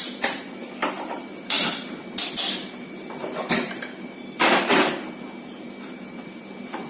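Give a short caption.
Kitchen dishes and utensils clinking and knocking as they are picked up and set down.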